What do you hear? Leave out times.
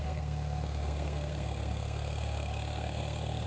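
Early-1950s Farmall M tractor's four-cylinder engine running steadily at a low, even speed while the tractor is driven along.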